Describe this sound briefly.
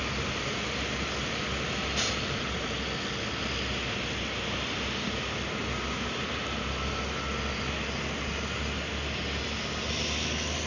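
Engine of a six-wheeled airport crash-rescue fire truck, a steady rumble as it drives along the runway past the listener.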